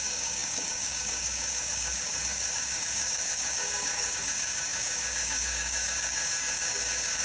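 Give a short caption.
Small LEGO electric motor whirring as it drives a train of plastic gears, over a steady hiss.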